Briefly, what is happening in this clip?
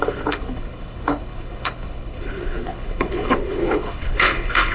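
Scattered light metallic clicks and clinks from valve cover bolts being unscrewed by hand and the valve cover being worked loose on a GY6 clone scooter engine.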